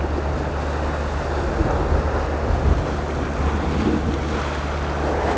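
Sea swell washing and surging against the rocks, with wind buffeting the microphone as a steady low rumble.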